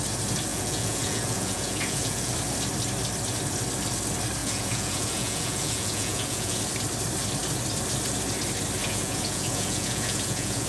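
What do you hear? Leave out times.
Kitchen tap running steadily, its water splashing over raw puffer fish being rinsed by gloved hands in the sink.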